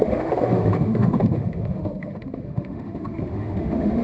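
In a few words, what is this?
underwater bubbles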